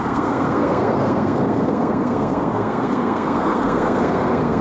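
Cars passing close by on a two-lane road: a steady rush of tyre and road noise that slowly grows louder.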